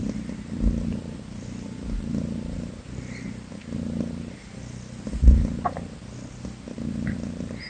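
Soft, low cat purring during nursing, swelling and fading about once a second. There is a brief low thump about five and a half seconds in.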